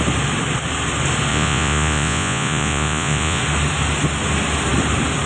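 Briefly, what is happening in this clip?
Steady engine drone and road noise heard from inside a moving vehicle, with tyres hissing on a wet road.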